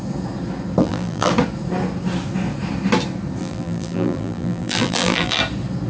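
Stainless steel bowl and kitchen knife being set down on a countertop: a handful of sharp clacks and knocks, the loudest cluster about four and a half seconds in.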